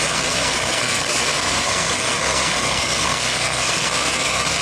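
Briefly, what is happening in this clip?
Steady engine noise from track-maintenance machinery: a small engine running without let-up.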